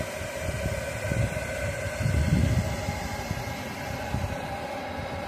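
Handheld heat gun running steadily, a blower hum with a held whine, as it warms window tint film on a car's door glass.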